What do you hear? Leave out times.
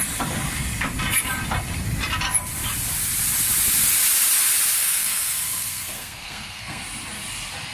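L&YR 0-6-0 saddle-tank steam locomotives hissing steam.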